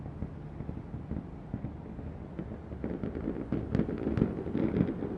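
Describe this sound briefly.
Daytime fireworks going off over the harbour water.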